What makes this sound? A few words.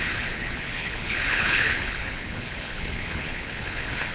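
waves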